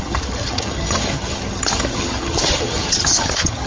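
Footsteps on a sandy stone path, a scatter of short scuffs and clicks, louder and closer together about three seconds in, with faint voices in the background.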